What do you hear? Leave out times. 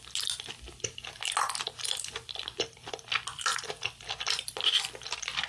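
A person chewing a soft, fruit-shaped Japanese wagashi sweet close to the microphone.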